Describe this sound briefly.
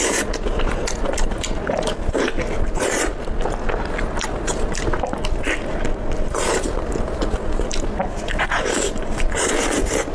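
A person eating: biting and chewing with wet mouth sounds, and irregular sharp smacks and clicks throughout.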